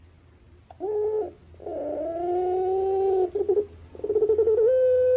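Puter pelung dove (Barbary dove, Streptopelia risoria) cooing: a short note about a second in, then a long held coo, then a quick stutter that leads into a long, steady drawn-out note near the end.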